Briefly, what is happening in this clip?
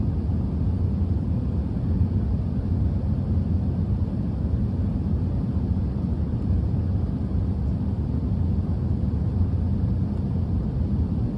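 Steady low cabin roar of an Airbus A380 airliner in flight, engine and airflow noise heard inside the cabin at a window seat.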